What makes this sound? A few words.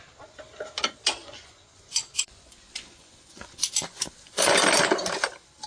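hand tools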